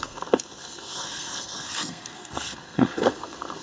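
Light rubbing with a few soft knocks from a gloved hand on a metal tabletop and a plywood board being handled.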